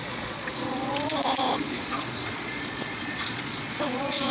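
Hens calling at close range: a drawn-out call about a second in, rising slightly in pitch, and another starting near the end. Three sharp taps fall during the first call.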